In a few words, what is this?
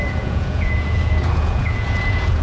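reversing alarm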